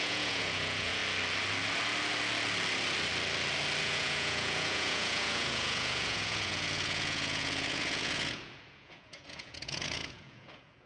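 Super modified two-wheel-drive pulling truck's engine at full throttle under load as it drags the sled, loud and steady. About eight and a half seconds in it cuts off suddenly, leaving a few scattered crackles.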